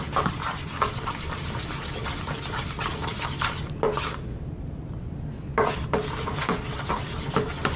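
Metal fork stirring glue, baking soda and water in a plastic bowl, with irregular clicks and scrapes of the fork against the bowl. The stirring stops briefly about halfway, then starts again.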